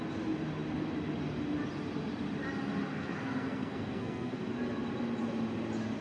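Mumbai suburban EMU local train running along a station platform: a steady rumble of the moving carriages, with a low electric hum that slowly drops in pitch.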